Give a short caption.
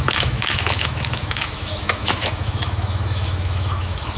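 Metal spoon stirring a sauce in a ceramic bowl, clinking against the side of the bowl.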